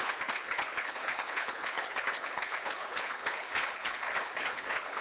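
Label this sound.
audience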